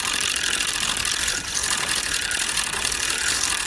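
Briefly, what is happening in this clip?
Spinning fishing reel being cranked to wind in line.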